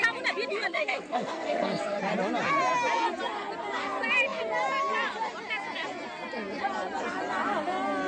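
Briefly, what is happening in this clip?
Several women crying and lamenting in grief, their drawn-out wailing voices overlapping with the chatter of a gathered crowd.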